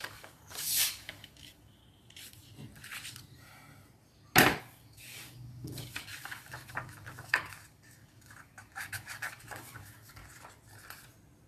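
Craft paper rustling and swishing as it is cut with scissors and handled, in short irregular bursts, with one sharp knock about four seconds in.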